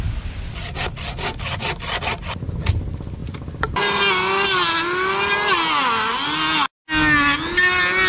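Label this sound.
hammer, planer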